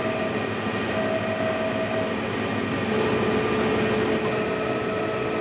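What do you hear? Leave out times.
Thread rolling machine and its drive running with a steady mechanical hum.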